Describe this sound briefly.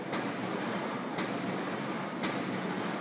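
800-ton blanking press running a slap die at 56 strokes a minute.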